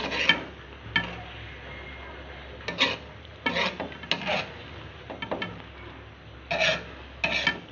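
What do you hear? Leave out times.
A spoon scraping and knocking against a metal wok while stirring vegetables in coconut sauce.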